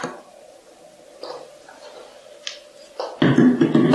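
Metal parts being handled: a light knock as the drilled metal block is picked up, a couple of small clicks, then a burst of metal scraping and clattering as it is fitted onto the metal toy truck, ending in one loud clunk near the end.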